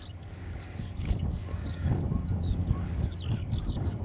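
A single-engine floatplane's piston engine and propeller, building in power about two seconds in as the aircraft begins its takeoff roll. Over it, a skylark sings overhead in a continuous stream of high, quick chirps.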